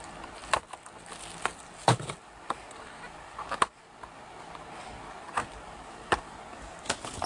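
Irregular clicks and light knocks of a hard plastic waterproof bike phone case being handled and its hinged clear lid opened, over a faint steady hiss.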